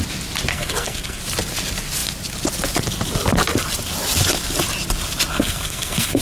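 Puppies' claws scratching and tapping on a plastic tub and rustling the puppy pads beneath them: irregular clicks and scrapes, with one louder knock about three seconds in.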